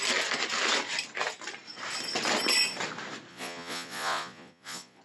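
Nylon bivy sack rustling and crinkling as it is pulled out of its stuff sack and spread out on the floor, with scattered small clicks and one sharper click about two and a half seconds in. The rustling thins out to a few separate clicks near the end.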